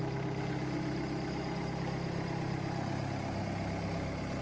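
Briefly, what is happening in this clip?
Hyundai Robex 80CR-9A excavator's diesel engine idling steadily.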